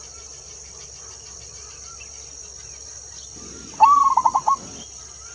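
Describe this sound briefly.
Zebra dove cooing.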